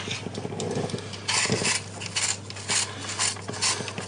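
Vegetable peeler cutting the skin off an apple: a run of short, crisp scraping strokes, about two to three a second, starting about one and a half seconds in.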